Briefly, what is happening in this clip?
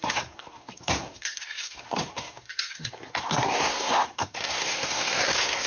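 A parcel being opened by hand: scattered clicks and scrapes.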